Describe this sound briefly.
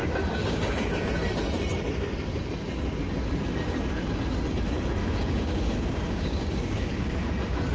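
Freight train cars (tank cars and covered hoppers) rolling past at close range: a steady rumble of steel wheels on rail with clickety-clack over the rail joints and, at times, a faint high wheel squeal.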